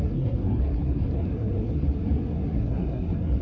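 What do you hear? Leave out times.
Steady cabin noise of an Airbus A320-family airliner on approach: an even, low rumble of engines and airflow with a faint steady hum above it, heard inside the cabin.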